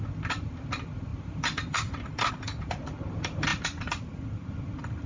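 LEGO Technic plastic parts clicking and clattering irregularly as pieces are handled and pressed onto the truck chassis, about a dozen sharp clicks in all.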